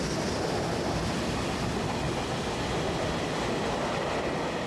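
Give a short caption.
Freight train of Taki 43000 oil tank cars hauled by an EH200 electric locomotive passing through at speed.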